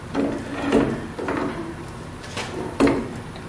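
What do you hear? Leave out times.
Steel shaper leadscrew being turned and wiggled by hand into a freshly cut multi-start nut held in a lathe chuck: irregular metal knocks, clinks and scraping rubs.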